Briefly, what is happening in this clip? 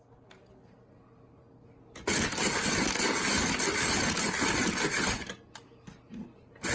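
Hand-cranked ice shaver grinding ice cubes into shaved ice, in three bouts of turning.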